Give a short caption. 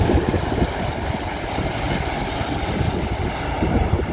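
Scania articulated lorry's diesel engine pulling away and accelerating.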